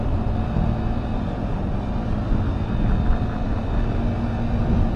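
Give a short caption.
Yamaha New Vixion Lightning's 150 cc single-cylinder engine heard from the saddle while riding, under a rushing noise of wind and road.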